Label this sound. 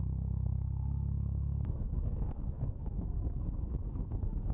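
motorcycle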